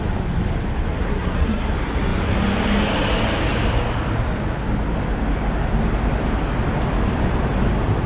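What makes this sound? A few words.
traffic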